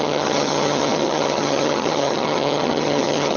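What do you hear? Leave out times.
Gravity-feed airbrush spraying, its high air hiss cutting in and out several times as the trigger is pressed and released, over the steady whir of a hobby spray booth's fan.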